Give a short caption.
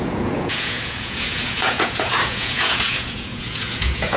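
A cat eating dry kibble from a bowl.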